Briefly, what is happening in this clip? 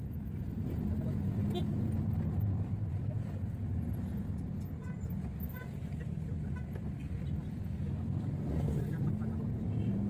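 Street traffic: motor vehicle engines running as a steady low rumble.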